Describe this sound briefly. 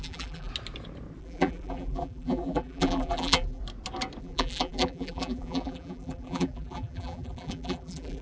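Irregular clicks, taps and light rattles of a dashboard phone mount's parts being fitted together and adjusted by hand.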